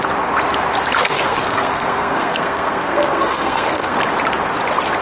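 River water flowing and lapping at the bank, a steady gentle rush with scattered small ticks and drips.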